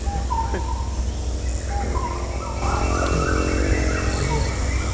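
Birds calling over a steady low outdoor rumble, with short whistled notes in the first two seconds and busier, wavering calls from about three seconds in.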